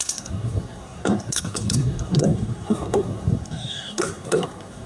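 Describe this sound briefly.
Socket ratchet and extension clicking and metal tools clinking while the strut tower bar bolts are loosened, with irregular sharp clicks and taps throughout.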